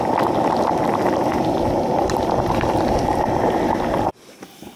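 Pot of stroganoff pasta boiling on a backpacking canister stove, a steady bubbling rush with light clicks of a spoon stirring against the metal pot. It cuts off suddenly about four seconds in.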